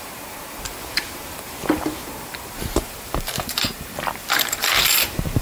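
Scattered small clicks and knocks of students handling pens, paper and desks, with a short rustle about four and a half seconds in and two low thumps near the end.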